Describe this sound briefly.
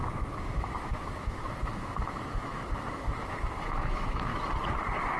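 Wind buffeting the microphone of a bicycle's handlebar-mounted camera while riding, an uneven low rumble.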